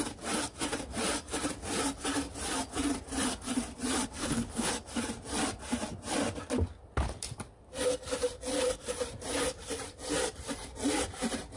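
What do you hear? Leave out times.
Bow saw cutting through a log in quick, even back-and-forth strokes.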